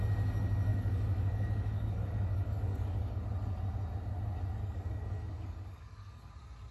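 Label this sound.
diesel locomotive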